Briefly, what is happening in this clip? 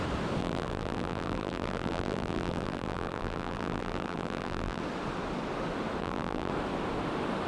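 Ocean surf breaking and washing over a rocky lava shoreline shelf. It is a steady rush of white water that swells and eases as each wave comes in.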